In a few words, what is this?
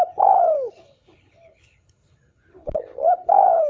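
dove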